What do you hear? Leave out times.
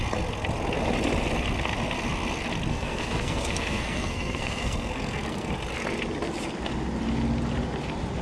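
Diamondback Atroz 3 mountain bike rolling along a dirt singletrack: steady tyre noise on the dirt with chain and frame rattle, and wind on the action camera's microphone.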